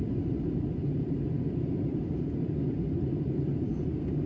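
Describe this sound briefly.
Cabin noise of an Airbus A320-family jet airliner climbing after takeoff: a loud, steady, low rumble of engines and airflow with a faint steady whine above it.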